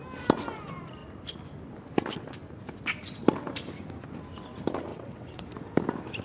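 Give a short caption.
Tennis rally on a hard court.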